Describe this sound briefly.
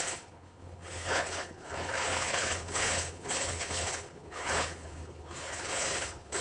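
Hands rubbing and stroking along the outer thigh in an iliotibial band massage: repeated soft swishing strokes, irregularly spaced. A low steady hum runs under the first two-thirds.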